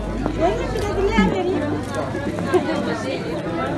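Chatter of several people talking at once in the background, a crowd of shoppers and stallholders with no single voice standing out.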